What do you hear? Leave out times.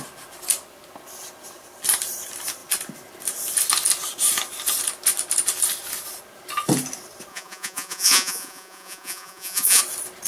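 Small aluminium telescopic tripod being handled: sharp clicks and snaps from its plastic leg locks and hinges, and metal tubes sliding and knocking as the legs are extended and folded. The clicks come singly and scattered.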